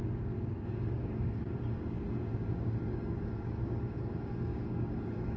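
A steady, even machine hum with a constant low pitch that does not change.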